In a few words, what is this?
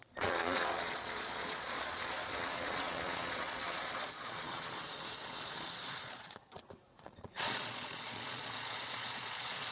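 cordless ratchet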